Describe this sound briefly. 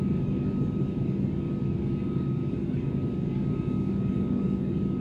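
Airbus A340-600's Rolls-Royce Trent 500 turbofan engines heard from the cabin during the climb after takeoff: a loud, steady, low roar with a thin constant tone riding above it.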